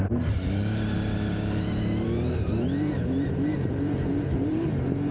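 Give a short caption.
Turbocharged Arctic Cat Riot snowmobile engine running while riding.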